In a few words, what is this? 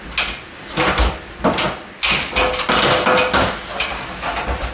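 wallpaper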